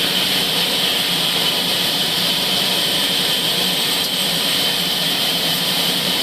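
A large sawmill band saw running steadily as it rips a squared log lengthwise, a dense unbroken machine noise with a steady high whine.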